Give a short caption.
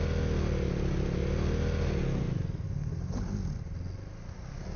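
Motorcycle engine running under way, its revs rising and falling.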